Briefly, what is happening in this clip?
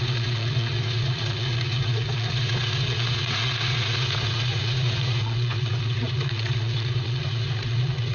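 Sliced onions and chilies sizzling as they fry in oil in a nonstick pan, with occasional stirring, over a steady low hum.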